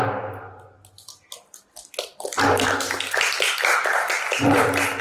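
A last drum beat rings out and fades. About two seconds in, a few scattered claps grow into steady audience applause, with a low thump near the end.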